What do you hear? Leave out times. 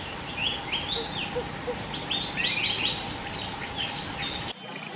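Small birds chirping: many short, quick rising chirps repeated over a faint steady background hum.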